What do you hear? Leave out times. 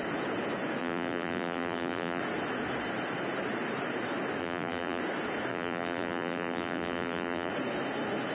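Crickets trilling steadily in high, even tones over a continuous low, rough roaring of howler monkeys.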